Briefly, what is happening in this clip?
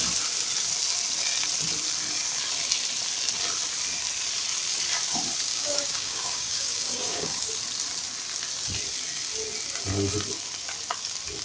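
Cooked beans with onions frying in oil in a pot, sizzling steadily, while a wooden spoon stirs them with soft scrapes and knocks against the pot.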